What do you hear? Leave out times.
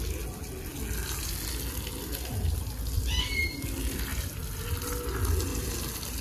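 Garden hose water spraying steadily onto a wet dog and a brick floor, rinsing the shampoo out of its coat.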